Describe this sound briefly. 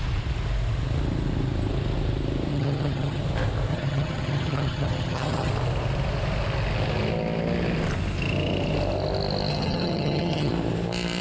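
Riding a motorcycle in traffic: steady engine and road noise with heavy wind buffeting on the microphone.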